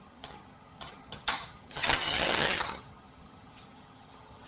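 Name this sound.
cordless drill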